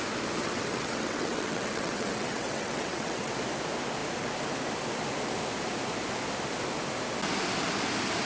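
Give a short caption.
Waterfall and river rapids.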